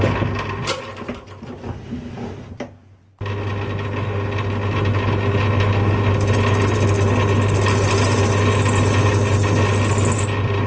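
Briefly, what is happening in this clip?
Metal lathe running steadily with a low motor hum and gear whine while a turning tool cuts the rim and face of a small cast flywheel.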